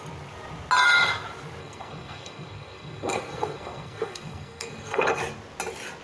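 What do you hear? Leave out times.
A metal spatula stirring and scraping a watery curry in a steel kadai, in repeated strokes.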